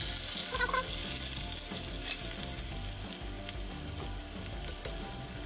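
Sliced onions frying in hot canola oil with garlic and whole spices, sizzling loudly just after being tipped in, then settling to a steadier, quieter sizzle.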